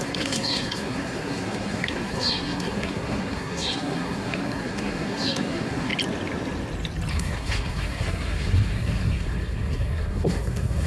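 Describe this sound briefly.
Coolant being poured from a plastic jug into a Peugeot 206's coolant expansion tank: a steady pour of liquid.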